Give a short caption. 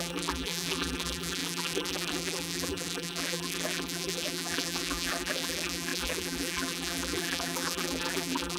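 Water from a weeping wall spilling off the ledges of its stacked stone tiles and splashing into the pool below: a steady, busy trickling patter of many small drops.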